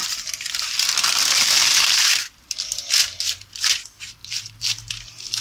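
Baking (parchment) paper crinkling as it is folded over a meat patty and pressed down by hand. A steady rustle runs for about two and a half seconds, then gives way to scattered crackles.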